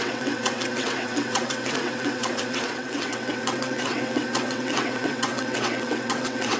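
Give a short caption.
Cobra Class 4 leather sewing machine running steadily, its needle stitching thick veg-tan leather with rapid, even strokes over a motor hum.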